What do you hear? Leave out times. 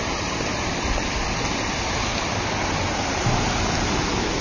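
A small mountain stream cascading over boulders in a small waterfall.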